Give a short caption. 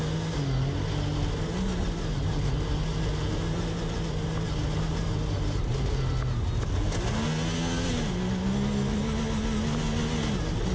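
Off-road vehicle's engine running under load while driving through sand.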